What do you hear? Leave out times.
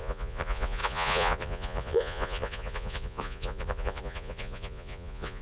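A person eating cold spicy bibim-myeon noodles wrapped around raw salmon.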